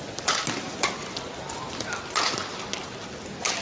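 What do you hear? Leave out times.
Badminton rally.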